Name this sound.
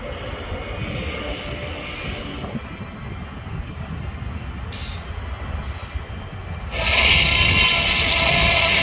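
train horn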